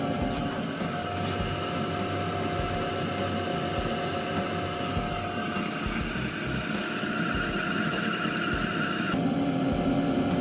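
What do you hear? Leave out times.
Fuji Paudal Marumerizer GR141 spheronizer running empty, its inverter-driven motor and grooved friction plate making a steady mechanical whir.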